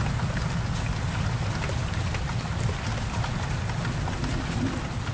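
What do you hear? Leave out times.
Rain with a low rumble of thunder that slowly dies away.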